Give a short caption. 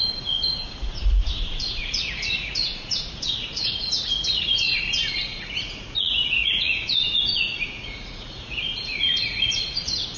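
A chorus of small birds chirping and twittering, with rapid runs of high notes overlapping and going on without a break.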